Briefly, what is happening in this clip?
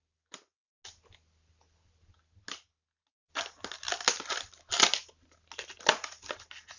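Plastic wrapping being torn and crinkled off a stack of trading cards, in several crinkly bursts with small clicks of cards and cardboard being handled between them.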